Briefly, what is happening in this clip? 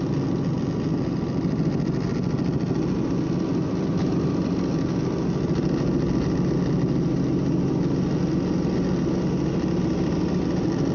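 Helicopter in flight heard from inside the cabin: the steady, loud drone of engine and rotors.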